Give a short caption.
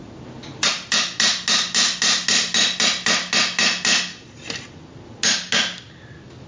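A small hammer tapping a steel pin into the front end of a Sheridan Streak air rifle's pump tube.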